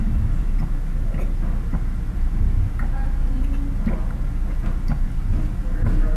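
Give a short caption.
A person drinking from a plastic bottle: irregular swallowing gulps and small mouth clicks over a low steady hum.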